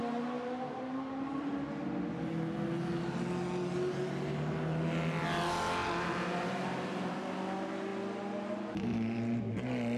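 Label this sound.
race car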